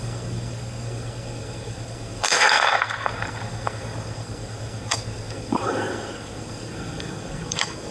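Three sharp .22 rimfire shots from a Ruger 10/22 semi-automatic rifle, about two and a half seconds apart, the first the loudest with a short echo after it.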